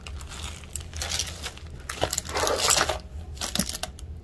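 Hands rummaging through a box of costume jewelry: irregular crinkling and rustling with a few light clicks, loudest about three seconds in.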